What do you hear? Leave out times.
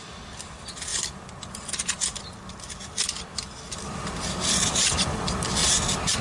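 Small knife whittling a maple spoon blank.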